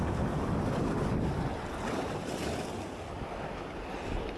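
Sea waves washing and breaking against the rocks of a seawall, with wind buffeting the microphone. A heavier surge comes about a second in, then the wash settles to a steadier hiss.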